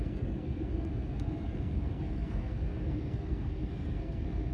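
Airbus A320 cabin noise during descent on approach: a steady, even low rumble of engine and airflow noise heard from inside the cabin.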